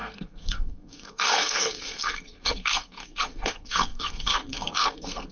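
Close-miked crunching of a fried cheese ball being bitten and chewed: a crisp bite about one and a half seconds in, then a run of short crunches as the crust is chewed.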